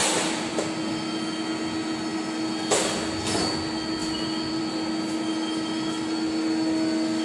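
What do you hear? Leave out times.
Mazak Quick Turn 20 CNC lathe powered up and running: a steady machine hum with a faint high whine, broken by a few sharp clacks.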